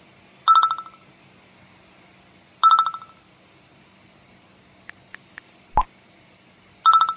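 Chat-app sounds from a phone: three incoming-message chimes, each a short bright tone with a quick ticking tail. Between the second and third chime come three soft keyboard taps, then a short sent-message pop.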